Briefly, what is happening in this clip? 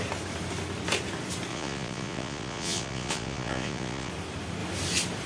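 A deck of cards being handled: a few short clicks and soft rustles as cards are shuffled and picked out, over a steady low hum.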